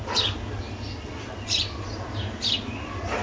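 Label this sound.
lovebird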